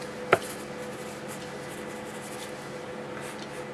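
A steady low hum, with one sharp click about half a second in and a few faint ticks afterwards.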